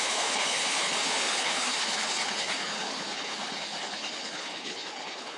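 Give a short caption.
A freight train of open box wagons passing at speed.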